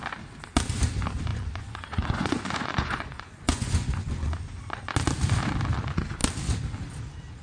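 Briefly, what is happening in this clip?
Fireworks display: a rapid, irregular run of bangs and booms from bursting aerial shells.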